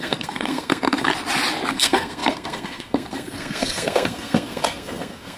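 Cardboard graphics-card box being handled: scattered scrapes, rustles and light knocks, with a longer sliding scrape near the end.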